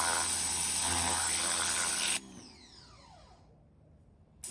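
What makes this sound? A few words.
pressure washer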